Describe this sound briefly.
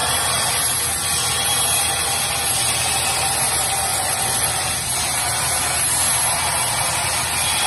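Steady machinery noise: an even hiss with a faint hum underneath, holding at one level without a break.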